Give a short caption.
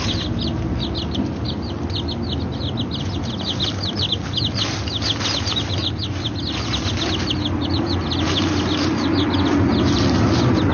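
Chicks peeping in quick, high, repeated notes, with a hen clucking among them.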